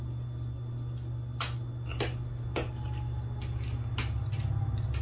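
Metal fork clicking against a plate as a pancake stack is cut and eaten, four sharp clicks from about one and a half seconds in, over a steady low hum.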